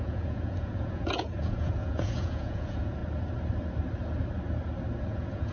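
Steady low hum inside a parked car's cabin, with two brief rustles about a second and a half and two seconds in.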